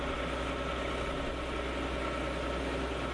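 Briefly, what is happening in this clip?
The diesel engine of a Challenger TerraGator 3244 slurry applicator idling steadily, a deep, even engine note.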